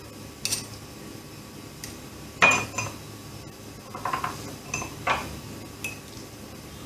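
Scattered light clinks of a metal spoon and a stainless-steel mesh strainer against a ceramic cup and glass mug, as steeped parsley is pressed and strained. The loudest clink comes about two and a half seconds in.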